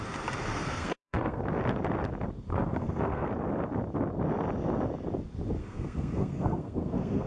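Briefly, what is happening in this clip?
Wind buffeting the camera microphone in uneven gusts.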